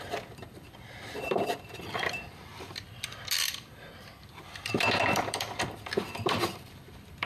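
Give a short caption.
Hand ratchet clicking on its back-strokes while loosening the upper mounting nut of a rear shock absorber.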